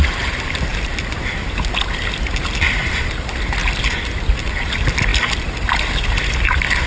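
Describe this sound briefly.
Choppy lake water sloshing and splashing against a camera held at the surface, with a low rumble underneath and irregular brighter splashes.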